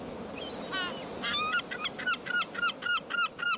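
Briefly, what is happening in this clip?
Herring gull long call: a couple of single calls.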